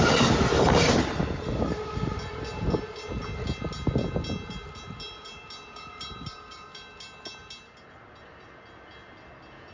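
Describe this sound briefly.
Amtrak Northeast Regional train, an ACS-64 electric locomotive hauling Amfleet coaches, passing through a station at speed.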